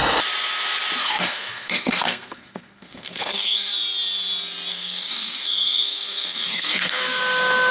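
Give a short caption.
Sliding mitre saw whining up to speed.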